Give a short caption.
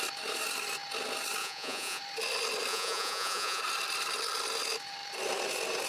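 A wood lathe spinning a wooden stick while a chisel cuts along it: a continuous scraping hiss of cutting over a steady hum. It breaks off briefly several times as the tool lifts away from the wood.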